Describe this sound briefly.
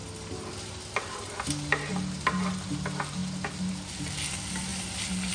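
Sliced sausages and diced onion sizzling in a frying pan while being stirred with a wooden spoon.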